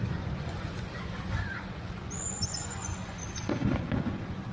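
Aerial fireworks shells bursting: two sharp bangs about half a second apart near the end, over a steady low rumble.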